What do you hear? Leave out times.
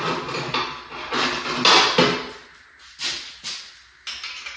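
Parts of a hive lift being handled during disassembly: scraping and shuffling.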